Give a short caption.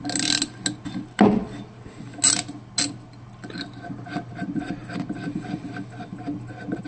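Small metal clicks, taps and scraping from a hex driver working the screws out of a cast-iron pulley's taper-lock bush.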